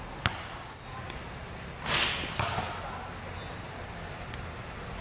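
A basketball's single sharp knock about half a second in, then a short rush of noise about two seconds in, over faint open-air background.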